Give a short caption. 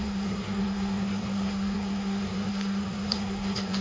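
Light plastic clicks and taps as a glucose test-strip vial is handled and its flip-top lid is snapped shut.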